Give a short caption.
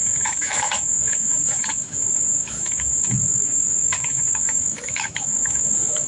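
Plastic 3x3x3 Rubik's cube being twisted by hand: quiet, irregular clicks and rattles as its layers turn.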